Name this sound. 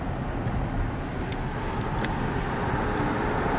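car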